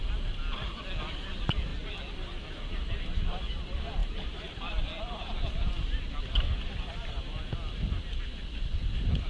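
Wind buffeting the camera microphone in a steady low rumble, under indistinct chatter of people standing close by, with one sharp click about one and a half seconds in.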